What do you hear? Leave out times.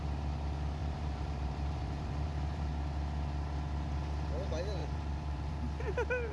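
Mini crawler excavator's diesel engine running steadily under load while its hydraulics work the boom and blade to lower it off a dump truck bed.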